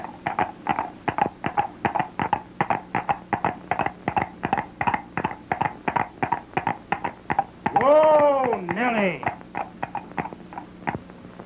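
A dog yapping rapidly, about three or four barks a second, broken a little over seven and a half seconds in by two drawn-out whines that rise and fall in pitch, then a few more yaps.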